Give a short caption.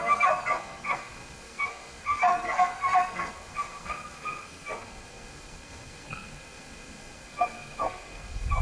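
Pack of hunting hounds baying on a hare's trail.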